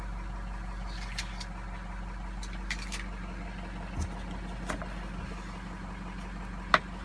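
Ford 6.0L Powerstroke turbo-diesel V8 idling steadily, just after starting, heard from inside the truck's cab as a low drone. A dull thump about halfway through and two sharp knocks near the end, the second the loudest.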